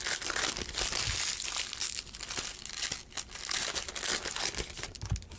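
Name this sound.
card pack wrapper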